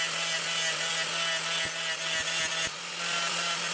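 Electric angle grinder running with a sanding disc pressed against a wooden knife handle: a steady motor whine under a scratchy sanding noise that eases briefly about three seconds in.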